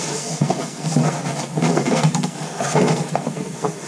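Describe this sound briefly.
Sports cards being handled and sorted.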